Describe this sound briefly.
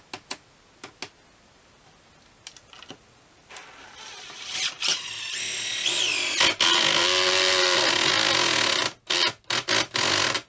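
A few light clicks.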